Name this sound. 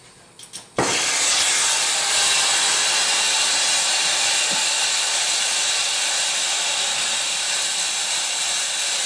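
torch flame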